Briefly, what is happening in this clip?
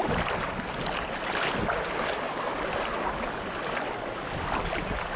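Sea kayak being paddled through calm sea water: the paddle blades dip and splash with each stroke, water drips off them, and small ripples lap against the hull.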